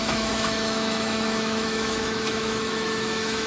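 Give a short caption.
Hydraulic scrap-metal baler's power unit, an electric motor driving a hydraulic pump, running with a steady hum and whine.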